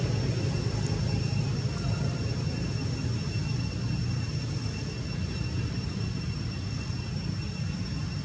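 Low background rumble that slowly fades, with a steady high-pitched whine over it.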